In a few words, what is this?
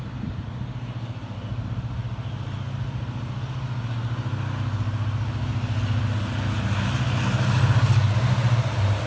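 train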